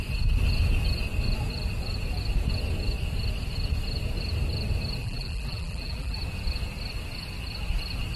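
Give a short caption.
Crickets chirping steadily.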